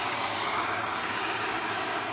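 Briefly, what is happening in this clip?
MAP gas hand torch burning with a steady hissing rush of flame, played on a seized two-stroke piston to loosen its wrist pin.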